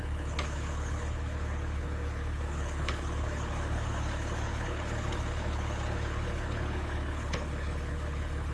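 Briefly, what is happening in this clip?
Heavy truck's diesel engine running steadily while its truck-mounted crane unloads concrete blocks.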